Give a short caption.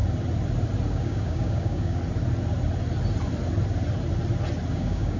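Steady low mechanical hum of room machinery, such as a refrigerator or ventilation.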